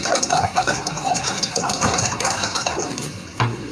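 Water pouring from a plastic bottle into a nonstick saucepan, splashing steadily as the pan fills. Near the end the pour stops with a sharp knock.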